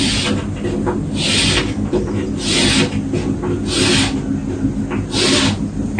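Chalk drawing long straight lines on a chalkboard: five faint strokes, roughly one every second and a half.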